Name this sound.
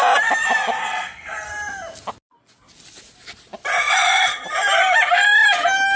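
chicken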